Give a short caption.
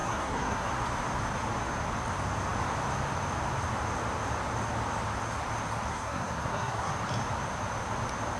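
Steady outdoor summer ambience: insects droning with a thin, continuous high tone, over a low rumble.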